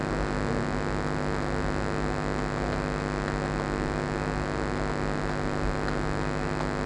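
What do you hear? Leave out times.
Steady electrical mains hum with many overtones, picked up on the recording. Over it come a few faint, scattered keyboard clicks as numbers are typed.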